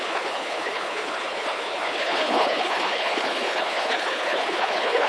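Steady rushing hiss of sea water washing against a pier and rocks, even throughout.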